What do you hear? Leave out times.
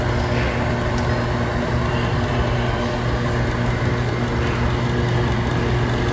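Steady low machine hum with a few fixed low tones, unchanging throughout.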